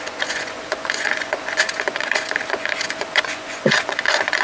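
X-Acto knife blade scraping and picking into hardened Sculptamold and styrofoam terrain: a run of small scratchy clicks that gets denser and louder near the end.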